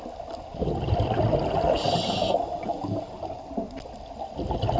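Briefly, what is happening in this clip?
Scuba diving sounds heard underwater.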